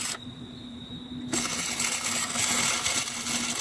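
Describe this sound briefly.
MIG welder arc crackling and hissing as short stitch welds are laid on a steel mounting bracket.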